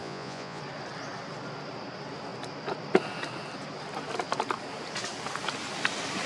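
Steady high-pitched insect drone, with a scatter of small clicks and crackles in dry leaf litter starting about two and a half seconds in and thickening into a rustle near the end.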